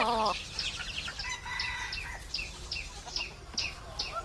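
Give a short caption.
Flock of chickens and roosters feeding on scattered corn, clucking and chirping busily.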